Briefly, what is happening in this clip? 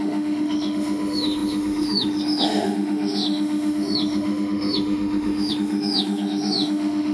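Several baby chicks peeping continuously.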